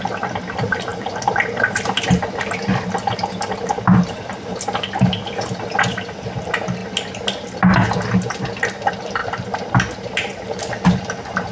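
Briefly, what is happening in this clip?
Pot of thick Nigerian tomato stew simmering, with bubbles popping at irregular intervals over a faint steady hum.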